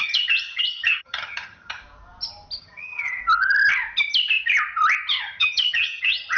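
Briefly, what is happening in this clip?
White-rumped shama singing almost without pause.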